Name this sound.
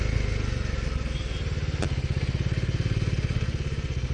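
motorcycle engine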